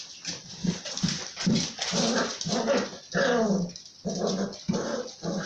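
German shorthaired pointer puppies vocalizing at play: a quick string of short yips, about two a second, with one longer wavering whine about midway.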